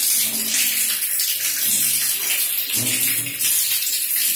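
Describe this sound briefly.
Water from a wall tap pouring in a steady stream onto a wet dog and a tiled floor, a continuous splashing hiss.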